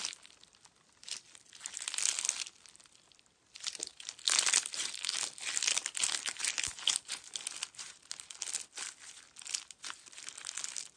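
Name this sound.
slime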